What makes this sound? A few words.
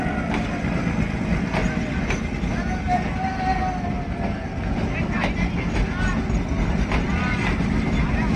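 train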